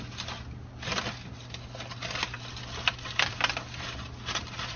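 Crinkling and rustling of a plastic-and-mesh bag of avocados being handled, with several sharp crackles, over a steady low hum.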